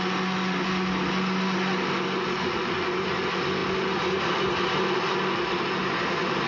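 Electric kitchen blender running at full speed, blending a liquid banana-pudding batter, a steady whirr over a constant motor hum. It switches off suddenly near the end.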